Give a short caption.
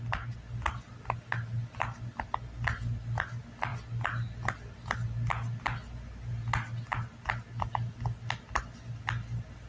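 Silicone pop-it fidget toy having its bubbles pressed by fingers one after another.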